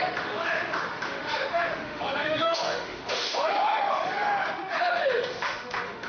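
Indistinct voices echoing in a large hall, with a few sharp clashes of steel training longswords during a fencing exchange.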